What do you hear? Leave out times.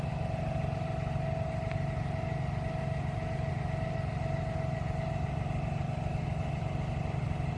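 Small engine driving a hose spray rig's pump, running steadily with a constant whine over a low hum.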